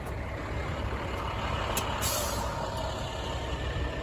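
Utility bucket truck running as it drives past, a steady low engine rumble, with a short sharp hiss about two seconds in.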